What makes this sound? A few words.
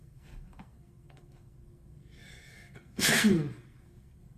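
sneeze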